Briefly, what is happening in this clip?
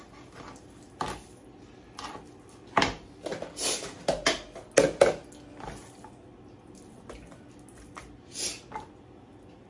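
Chef's knife chopping raw chicken on a plastic cutting board.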